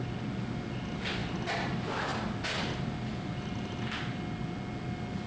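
Steady hiss with a faint hum, broken by a handful of short soft swishes or scuffs about one and a half to four and a half seconds in, the kind made by handling a camcorder or moving about while filming.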